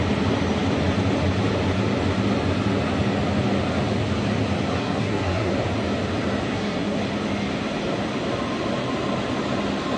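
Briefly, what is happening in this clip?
Steady rushing rumble of a recorded waterfall, played through the sound system of a projected media-art waterfall installation, with a faint low steady hum underneath.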